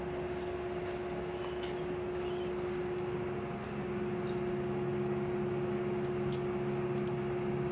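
A steady mechanical hum holding one fixed tone, joined about halfway through by a second, lower hum, with a few faint small clicks of handling.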